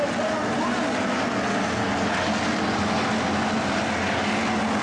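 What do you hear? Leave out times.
A pack of hobby stock race cars racing on a dirt oval, their engines running hard together in a loud, steady mass of sound, with pitch rising and falling as they go through the turns.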